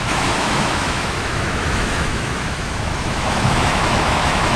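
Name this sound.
ocean waves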